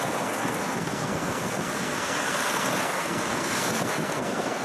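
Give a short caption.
Tram running along its route, heard from inside the car: a steady rumble and rush of wheels on rails and air.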